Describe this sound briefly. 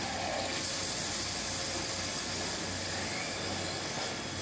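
GZC4040 high-speed plate drilling machine drilling holes in a tube sheet: a steady mechanical running noise from the spindle and cutting, with a hiss of coolant spray.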